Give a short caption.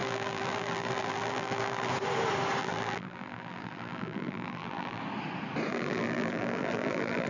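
Road and engine noise inside a moving Volvo estate car, a steady drone with a humming tone.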